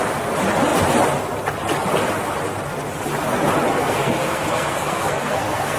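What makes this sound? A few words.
ocean waves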